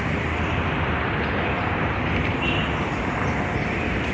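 Steady city street traffic noise: an even hum with no single event standing out.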